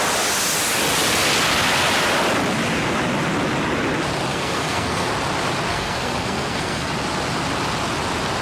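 F/A-18 Super Hornet jet engines running at full power on a carrier's steam catapult: a loud, steady rush of noise. It swells near the end as a jet is launched.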